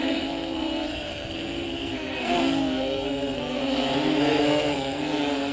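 Electric motors and propellers of a radio-controlled tricopter buzzing in flight, the pitch rising and falling as the throttle changes.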